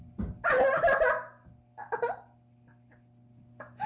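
A dull knock, then a girl's loud high squeal of laughter lasting about a second, and a shorter burst about two seconds in.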